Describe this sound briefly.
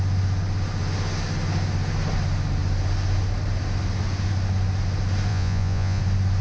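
Motor cruiser under way at cruising speed, its engines giving a steady low drone, heard from inside the cabin, with a hiss of wind and water rushing past the hull.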